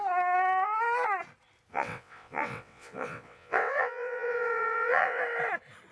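A dog whining and howling in long, drawn-out cries with a stick clenched in its jaws while it hangs from it by its teeth. There are two long cries, the second one longer, with short cries between them and another cry starting at the very end.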